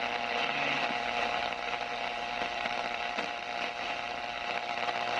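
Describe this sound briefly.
Arvin Model 655 SWT radio hissing with static through its speaker as the tuning knob is turned between stations, over a steady low hum.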